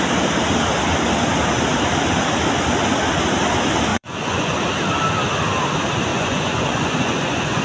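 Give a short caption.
Steady rushing of a large river's flowing water, an even continuous roar.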